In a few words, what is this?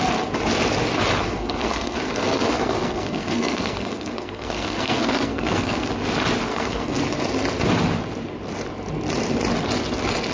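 plastic bag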